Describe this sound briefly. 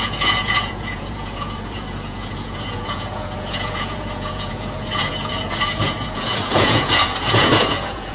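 Kioti CK3510SE tractor's diesel engine running steadily under work.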